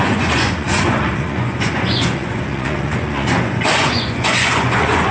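Cardboard pizza box scraping and sliding on wet stone tiles as a gull pulls at it, in several short noisy bursts, the loudest about three and a half seconds in.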